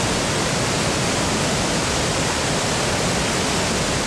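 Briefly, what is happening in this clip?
Steady rushing of the Detian Waterfall's cascades: loud, unbroken falling water.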